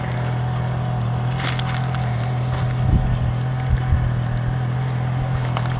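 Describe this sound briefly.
Steady low drone of a running engine.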